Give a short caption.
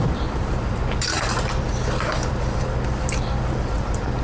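Close-miked eating of rice noodles in coconut-milk curry.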